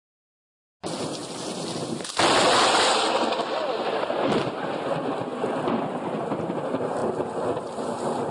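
Heavy rain and wind starting about half a second in, then a sudden loud thunderclap from a lightning strike, with the storm noise staying loud after it.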